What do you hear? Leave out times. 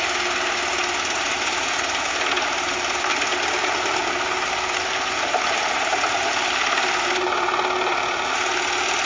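Scania R580 V8 truck and its mounted Pezzolato wood chipper running steadily while the crane feeds branches in to be chipped.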